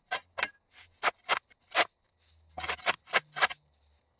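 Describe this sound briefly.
A steel shovel blade scraping and chopping along a concrete curb, cutting back overgrown turf and dirt. Repeated short strokes come in quick runs, with brief pauses between runs.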